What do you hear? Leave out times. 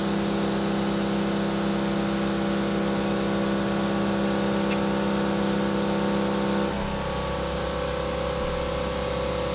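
Doosan DNM 5700L vertical machining centre roughing 6Al-4V titanium with a half-inch end mill under flood coolant: a steady cutting hum with the hiss of coolant spray.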